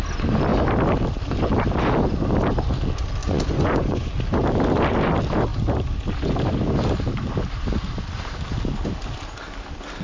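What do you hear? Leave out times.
Wind buffeting the microphone of a camera moving along a dirt trail, with the rumble and rattle of travel over the rough ground.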